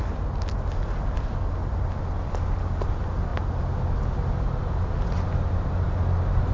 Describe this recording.
Stood facing West and Team Valley. Distance sound of traffic from valley and A1. Cars, buses and lorries driving past behind on Saltwell Road. Recorded on Sony PCM-M10.